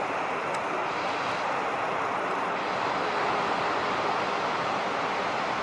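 Steady rushing roar of heavy ocean surf, even and unbroken, with no distinct events.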